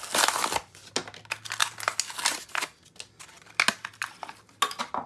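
Clear plastic blister packaging crinkling and crackling as it is pried off its cardboard backing card to free a diecast toy car, with a run of sharp irregular snaps and clicks.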